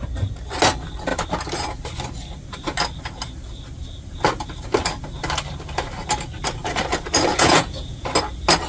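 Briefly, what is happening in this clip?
Irregular clicks, taps and light scraping of small stove parts and tools being picked up and handled on a wooden workbench, with a few sharper knocks.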